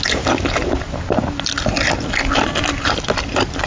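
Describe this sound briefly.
A person chewing a mouthful of pounded cucumber salad with boiled egg and fresh basil.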